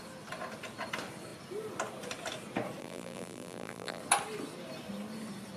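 Wheels of a miniature ride-on train clicking irregularly over the rail joints as it rolls along the track, with one louder click about four seconds in.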